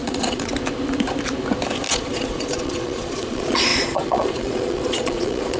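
Handling noise as the 8-inch subwoofer driver is lifted out of its cabinet and hands work in the opening: scattered light clicks and knocks, with a brief rustle about three and a half seconds in, over a faint steady hum.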